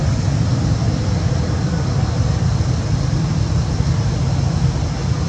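Steady background noise: a low rumble with an even hiss above it.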